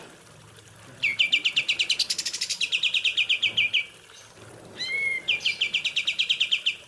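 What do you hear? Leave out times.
Kapas tembak bird singing rapid, rattling trills.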